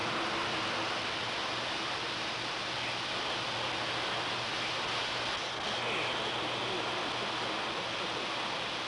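Live steam escaping from a leaking high-pressure steam pipe under the street, a loud, steady hiss with a faint low hum beneath it.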